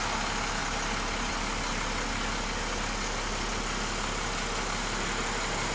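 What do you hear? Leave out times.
International bucket truck's diesel engine idling steadily.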